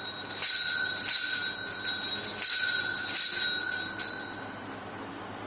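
Altar bell rung in repeated shakes, each stroke ringing with the same bright tones, then dying away about four and a half seconds in. It is the consecration bell marking the elevation of the host.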